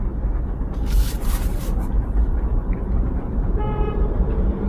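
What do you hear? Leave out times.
A 2024 MG3 Full Hybrid+ on the move: steady low driving rumble.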